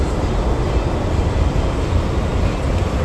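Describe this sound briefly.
Hyundai Santa Fe engine idling in park, a steady low rumble heard from inside the cabin.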